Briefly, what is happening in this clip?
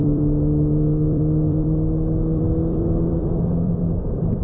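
Ford Fiesta ST180's turbocharged 1.6 EcoBoost four-cylinder, fitted with an ITG intake and a 3-inch Gravity Performance exhaust, heard from inside the cabin during a track lap.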